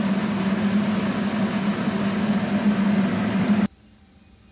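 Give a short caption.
Plasma-torch water cooler running with a steady, loud hum of its pump and fan.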